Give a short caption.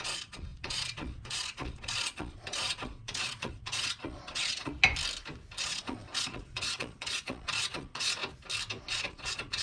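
Hand ratchet wrench clicking as a brake caliper bolt is backed off.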